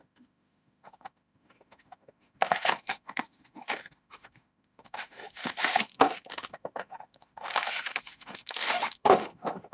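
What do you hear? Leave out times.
Foil-wrapped trading card pack and its cardboard box being torn open by hand.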